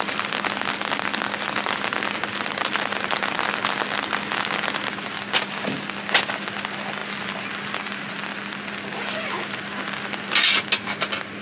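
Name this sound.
rain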